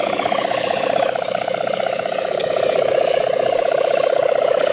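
Sendaren kite hummer on a flying pegon kite: a bow of spliced ori bamboo strung with gift ribbon, vibrating in the wind with a loud, steady, fluttering drone.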